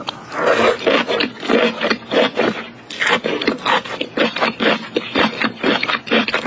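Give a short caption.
Close-miked chewing of spicy braised octopus.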